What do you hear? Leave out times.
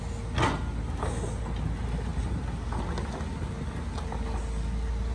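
Diesel engine of heavy construction machinery running steadily.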